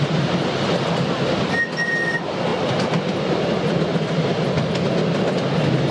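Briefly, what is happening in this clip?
Ride-on miniature railway passenger train running along the track, with a steady rumble and clickety-clack of small wheels on the rails, heard from a seat on the carriages as it runs through a tunnel and out into the open.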